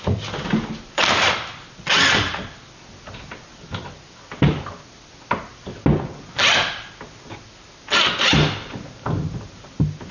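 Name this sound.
cordless driver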